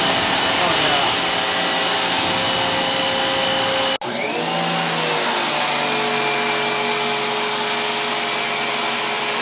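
Giraffe Tools Grandfalls G20 electric pressure washer running with its spray jet going: a steady hiss with a motor whine. It cuts off abruptly about four seconds in and starts straight up again, its whine shifting in pitch before it settles.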